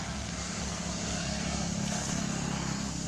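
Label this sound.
engine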